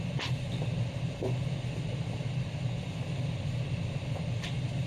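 Steady low hum of the shop's air handling, with a few light taps and clicks as comic books are handled.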